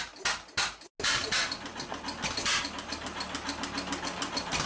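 1913 Stickney 1 3/4 HP hit-and-miss engine running, beating out sharp, regular strokes about three a second. After a short dropout about a second in, a quicker clatter of ticks over a steady low hum, with a louder puff every second or so.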